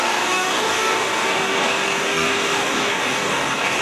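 1992 Johnson 60 hp three-cylinder two-stroke outboard running steadily at planing speed, its pitch holding level, over the rush of water and wind past the boat.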